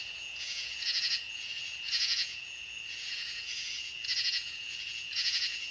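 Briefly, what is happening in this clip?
Night chorus of calling insects: a steady, high-pitched trill throughout.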